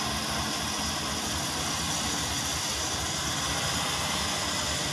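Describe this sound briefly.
Heavy diesel engine of a loaded logging truck running steadily at low revs as the truck creeps down a steep dirt slope.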